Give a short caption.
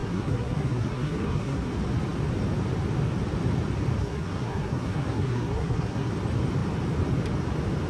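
Steady rush of airflow and engine noise on the flight deck of an Airbus A320 descending on approach, an even low roar without breaks.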